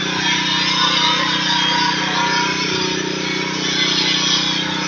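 Pressure washer's engine running steadily at one pitch, with a hiss over it.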